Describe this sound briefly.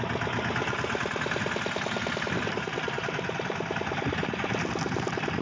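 Small fishing boat's engine running at a steady speed with a fast, even beat of firing strokes.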